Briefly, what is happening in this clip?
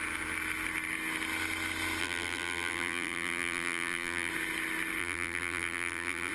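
Paramotor's two-stroke engine and propeller, first at low throttle with a low rumble.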